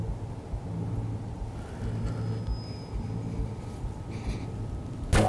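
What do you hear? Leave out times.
A bow shot at a deer.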